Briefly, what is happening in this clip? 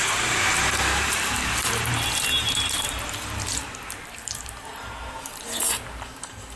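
Close-up eating sounds of rice and dal being eaten by hand: fingers squishing and mixing the soft rice and dal on the plate, with chewing and wet mouth clicks.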